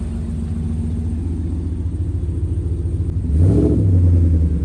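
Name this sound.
truck engine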